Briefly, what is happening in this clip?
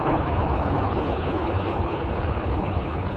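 Twin-engine jet airliner on final approach to land.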